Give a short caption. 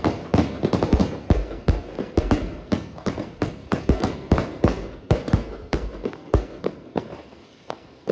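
Consumer fireworks going off in rapid strings of bangs and crackles.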